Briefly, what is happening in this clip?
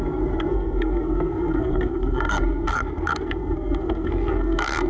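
Steady rumble of road and traffic heard from a moving bicycle on a city street, with light rattling ticks throughout.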